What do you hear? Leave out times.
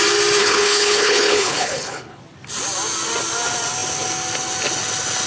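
Electric motors and gearboxes of a radio-controlled excavator whining as it crawls over ballast stones and moves its boom.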